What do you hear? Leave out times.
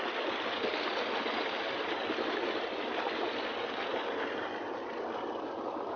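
Steady rush of running water.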